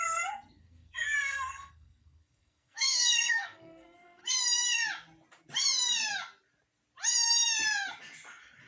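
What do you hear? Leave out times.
Recorded cat meowing played back through a mobile phone's speaker.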